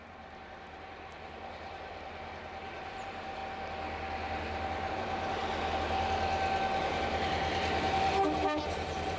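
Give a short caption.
EMD G26C diesel locomotive with a Roots-blown two-stroke engine passing with a passenger train.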